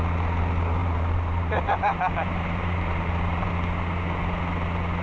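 Continental O-200 four-cylinder engine and propeller of a 1969 Cessna 150J running steadily in flight, a constant drone heard inside the cabin. A brief voice cuts in about one and a half seconds in.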